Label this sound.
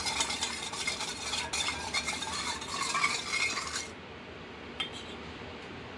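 spoon stirring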